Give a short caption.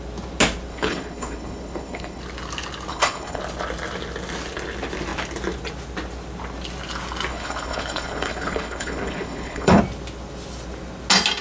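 Water poured from a kettle into cups of instant coffee mix, in two long pours, with clinks and knocks of cups and metal bowls on a stainless-steel counter.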